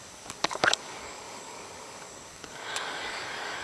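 A few quick, sharp clicks just before a second in, then a person sniffing in through the nose for over a second near the end.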